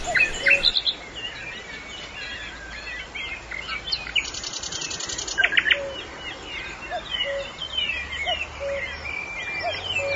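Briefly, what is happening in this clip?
Birdsong ambience: many birds chirping and calling.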